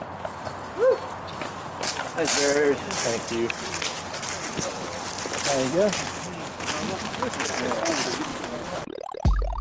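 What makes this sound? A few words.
disc golf basket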